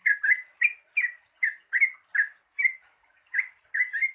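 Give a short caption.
Yellow-vented bulbul (trucukan) calling.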